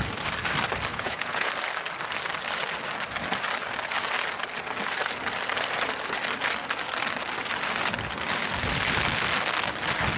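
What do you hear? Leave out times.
Steady rain: a dense patter of many fine drop hits.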